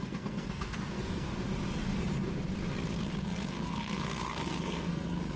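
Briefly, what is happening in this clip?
Double-stack intermodal freight cars of a passing freight train rolling by, their steel wheels on the rails making a loud, steady rumble.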